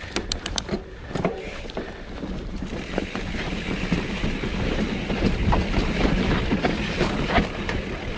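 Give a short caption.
Mountain bike rolling down a rough dirt trail: tyre rumble and the bike rattling, with frequent clicks and knocks over bumps and wind buffeting the microphone.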